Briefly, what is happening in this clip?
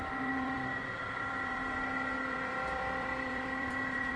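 HUSS Ranger looping ride heard from its gondola as the arm carries it over: a steady mechanical hum and whine at unchanging pitch over a low rumble, with a few sharp clicks.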